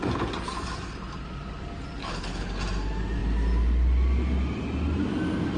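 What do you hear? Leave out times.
Wayne Curbtender side-loader garbage truck working a curbside cart with its automated arm: engine running steadily.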